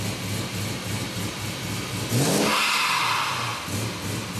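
BMW M3 E92's 4.0 V8 with a G-Power centrifugal supercharger idling, then blipped about two seconds in. As the revs drop, the blow-off valve vents with a loud hiss lasting about a second and a half, and a second rev starts near the end.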